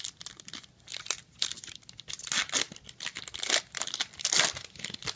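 A Topps Chrome football card pack's wrapper being torn open and crinkled in the hands, a dense run of irregular crackles.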